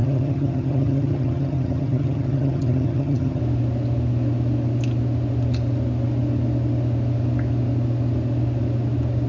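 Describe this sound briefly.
A steady, unchanging low mechanical hum.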